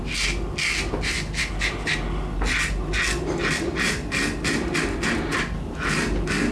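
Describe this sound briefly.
Wilkinson Sword TTO double-edge safety razor with a Dorco Titan blade scraping stubble through shaving cream, against the grain.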